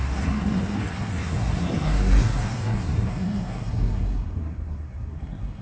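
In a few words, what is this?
noise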